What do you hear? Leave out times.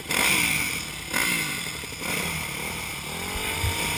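Yamaha YZ250F dirt bike's single-cylinder four-stroke engine running.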